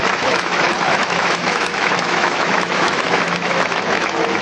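Audience applauding steadily, a dense clapping that holds at an even loud level throughout.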